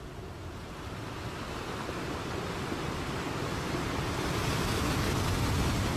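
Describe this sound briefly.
Sea surf washing in.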